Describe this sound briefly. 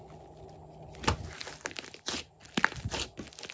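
Hands squeezing, folding and pressing a large lump of glossy slime, with irregular sticky clicks and pops as trapped air is squeezed out.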